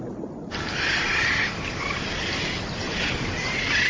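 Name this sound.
seabird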